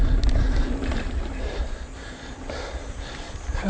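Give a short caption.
Ibis Mojo HDR 650 mountain bike riding down a dirt trail.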